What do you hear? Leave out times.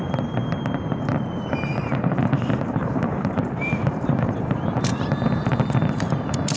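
A large fireworks display firing continuously: a dense, unbroken barrage of cracks and bangs over a steady rumble.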